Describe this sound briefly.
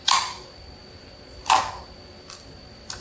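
Clear slime being squeezed and kneaded by hand in a bowl, giving four short, sharp wet pops and clicks as trapped air escapes.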